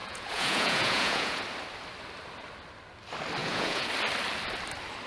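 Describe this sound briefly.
Lake waves washing onto the shore.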